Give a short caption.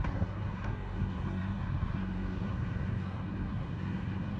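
Diesel engine of a 2002 John Deere 410G backhoe loader running while the backhoe boom and bucket are worked.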